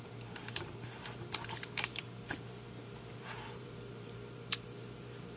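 Thin plastic bag film stretched over a cut plastic bottle crinkling and crackling in short bits as a hand grips and turns it. A steady low hum sits underneath.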